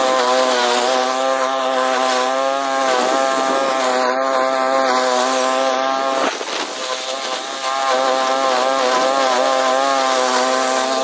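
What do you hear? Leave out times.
Walk-behind gas lawn mower's small engine running steadily while cutting grass.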